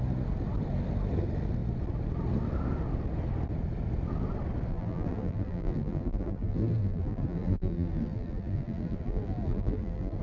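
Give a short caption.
Motorcycle engine running under way, mixed with heavy wind noise on an on-bike camera microphone; the engine note rises and falls at times with the throttle.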